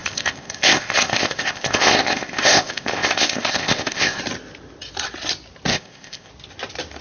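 Foil wrappers of Panini Mosaic football card packs crinkling and rustling as they are handled and torn. The crackle is dense for about the first four seconds, then thins to a few scattered rustles.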